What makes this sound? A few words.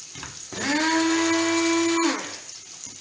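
blender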